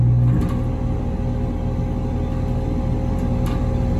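Steady low hum of running pool equipment, with a few faint steady tones in it. A deeper hum drops away about half a second in.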